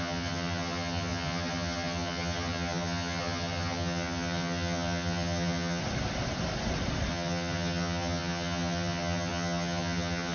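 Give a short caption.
Small, low waterfall: several streams of water spilling over a rock ledge and splashing into a shallow pool, a steady, even rush of water.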